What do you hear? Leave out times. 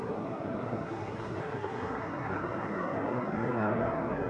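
Boeing 747-8 jet engines on landing approach, gear down.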